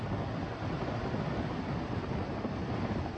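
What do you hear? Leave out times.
Steady road and wind noise from a car being driven, swelling louder a few times.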